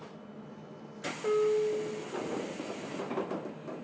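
JR Kyushu 811 series electric train's pneumatic doors closing: a sudden loud hiss of compressed air about a second in, with a short steady tone, fading away over about two seconds over low rumbling.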